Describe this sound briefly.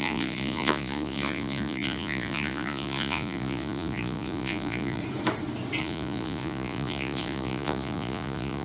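Commercial kitchen sound: a steady machine hum under scattered clicks and taps of chef's knives on plastic cutting boards, with clatter of dishes and utensils.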